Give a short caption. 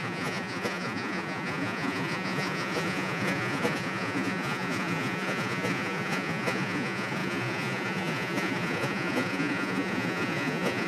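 Passenger coaches of a steam-hauled special train rolling past at speed, wheels clattering over the rail joints in rapid clicks.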